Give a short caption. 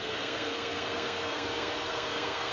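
A steady rushing noise.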